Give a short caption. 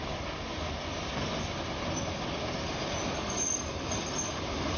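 A TEM2U shunting diesel locomotive's six-cylinder diesel engine running as it hauls a train of covered hopper wagons past, growing louder as it approaches, with the wheels rolling on the rails.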